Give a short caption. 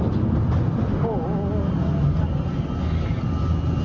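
Chairlift machinery at the lower station.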